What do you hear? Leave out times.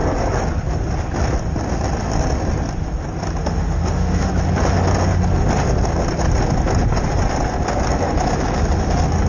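Ford F-250 pickup's engine running as the truck drives and pushes snow with its V-plow, with a hissing, scraping noise from the blade and snow over a steady low engine hum.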